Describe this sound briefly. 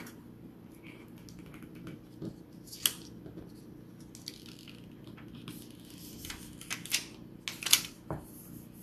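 Plastic screen-protector film and backing tabs being handled and peeled off a phone screen: scattered short crinkles, rustles and light taps.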